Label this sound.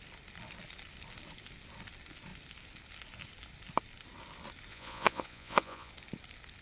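frying bacon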